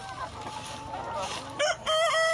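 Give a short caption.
A large flock of native chickens clucking and calling over one another, with roosters crowing several times.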